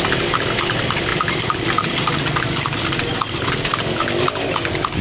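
Horse hooves clip-clopping on a paved road as a kalesa horse trots, about three to four even beats a second, over a steady low rumble.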